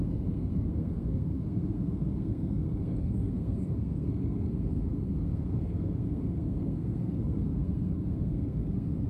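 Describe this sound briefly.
Steady low rumble of engine and airflow noise inside the cabin of a Boeing 737-700 airliner on approach.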